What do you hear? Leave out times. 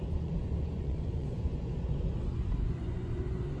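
Steady low rumble of road noise inside a moving car's cabin.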